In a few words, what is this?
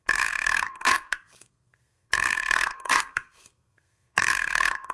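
sound loop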